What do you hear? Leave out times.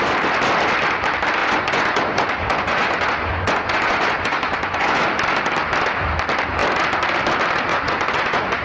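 A pagara, a long string of firecrackers, going off in a fast, unbroken crackle of many small bangs.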